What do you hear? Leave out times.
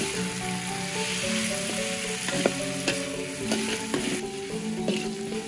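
Chayote strips stir-frying in a large metal wok: a steady sizzle.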